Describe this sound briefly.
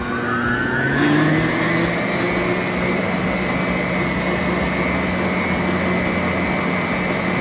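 Electrolux EKM3407R stand mixer running at speed 5 of 6.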